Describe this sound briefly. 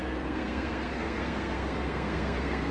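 DB class 234 'Ludmilla' diesel locomotive hauling a passenger train, its engine running steadily and growing louder as it approaches.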